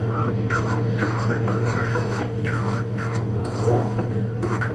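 A utensil stirring wet Maggi noodles in a black non-stick pan, scraping and sloshing irregularly, over a steady low hum.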